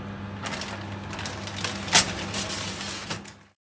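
A metal baking tray being pushed back into an electric oven on its rack: scattered scraping clicks and knocks with one sharp knock about two seconds in, over a steady low hum. The sound cuts off just before the end.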